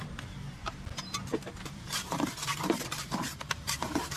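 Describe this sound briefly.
Steady low machine hum.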